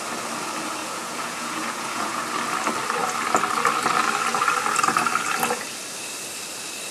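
A fizzy dark drink poured in a thin stream into a pint glass, the splashing and crackle of foam growing louder as the glass fills, then stopping suddenly about five and a half seconds in. A softer steady hiss remains afterwards.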